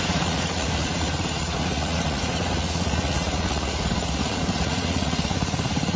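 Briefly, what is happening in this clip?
UH-60 Black Hawk helicopter hovering close by in a pinnacle landing, its main rotor chopping rapidly over the steady whine of its turbine engines, loud and unbroken.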